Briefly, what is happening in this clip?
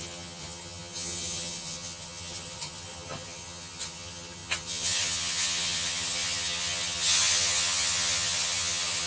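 Squid, baby octopus and prawns with peppers and onions sizzling as they are stir-fried in a hot wok.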